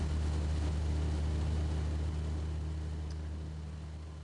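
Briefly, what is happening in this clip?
Tohatsu 20 hp four-stroke outboard, a two-cylinder, running steadily with the boat under way at speed: a constant low drone over the rush of water from the wake.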